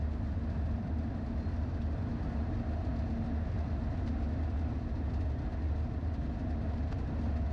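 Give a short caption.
MAN 4x4 truck driving at motorway speed: a steady, loud rumble of engine, tyres and wind, picked up by a camera on a pole above the cab roof.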